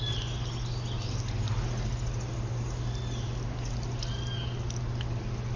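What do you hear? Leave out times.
Many birds chirping: short, arching calls repeated throughout, over a steady low hum.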